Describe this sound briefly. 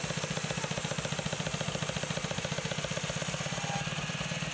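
A 3-inch-scale Burrell steam traction engine running steadily with fast exhaust beats, driving a small circular saw bench by a flat belt as strips of wood are fed through the saw.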